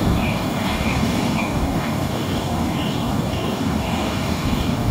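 Steady low outdoor rumble, like wind on the microphone and distant traffic, with faint high warbling chirps over it.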